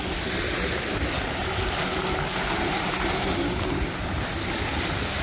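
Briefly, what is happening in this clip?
Small waves washing onto a coarse sand-and-shell beach, with steady wind buffeting the microphone as a low rumble.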